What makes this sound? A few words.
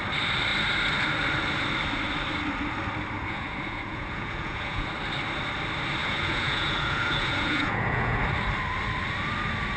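wind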